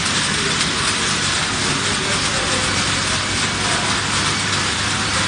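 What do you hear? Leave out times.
A hall of computerized flat knitting machines running on a test run, making a steady, even mechanical din with a low hum underneath.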